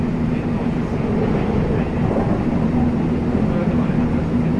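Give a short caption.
Running sound aboard a JR West 225 series 0 electric train at speed: a steady low rumble of wheels on rail with motor hum.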